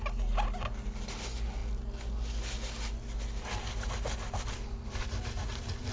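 A tissue rubbing old thermal paste off the chips of a laptop motherboard, in repeated short wiping strokes.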